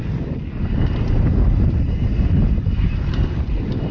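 Wind buffeting the rider's camera microphone while a mountain bike rolls fast down a dirt trail, with tyre rumble and the bike's scattered rattling clicks over the bumps.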